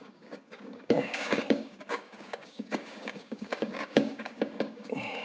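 Black plastic motorcycle airbox and its rubber intake tube being handled and worked loose by hand: irregular knocks and taps of hard plastic with rubbing and scraping between them.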